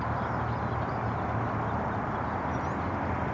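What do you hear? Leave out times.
Steady outdoor background rumble with faint, short, high bird chirps scattered through it.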